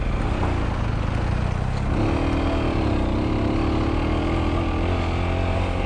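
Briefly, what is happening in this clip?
Sinnis Terrain 125's single-cylinder 125 cc engine running hard under load on a steep off-road climb.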